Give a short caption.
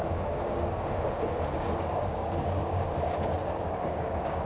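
L&T Systems compact roller coaster train rolling out of the station and being hauled up the lift hill: a steady mechanical rumble of the lift and wheels on steel track.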